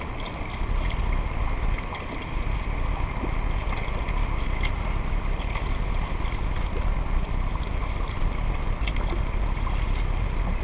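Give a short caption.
Water splashing and lapping around a sea kayak as it is paddled through light chop, over a steady low rumble.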